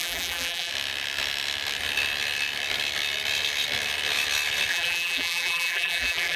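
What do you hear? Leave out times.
Working RC model wood chipper running with a steady high whine and grinding while the truck's crane grapple feeds branches into it.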